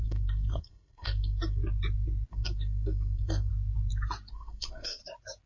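Eating by hand: fingers squish and gather cooked rice and side dishes with sticky clicks over a low, dull rumble. The rumble stops a little before the end, leaving sharp wet mouth clicks and chewing as a handful goes into the mouth.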